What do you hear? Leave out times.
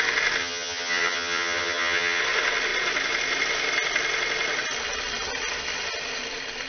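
Harbor Freight 1x30 belt grinder, converted to a DC motor and running at half speed, grinding the steel edge of a lathe tool held against the belt: a steady grinding hiss.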